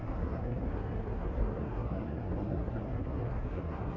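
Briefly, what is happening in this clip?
Steady road and traffic noise from a car driving in city traffic, an even rumble with no sudden events.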